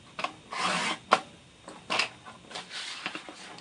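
Rotary paper trimmer's blade carriage sliding down its rail and cutting through cardstock, a series of short rasping scrapes with a sharp click about one and a half seconds in.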